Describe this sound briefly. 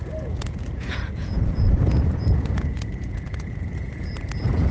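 Night ambience of a campfire.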